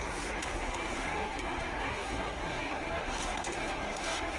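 A long wooden stick stirring and tamping soaked goose feathers in a large metal tub, giving a few short knocks and clicks over a steady rumbling noise.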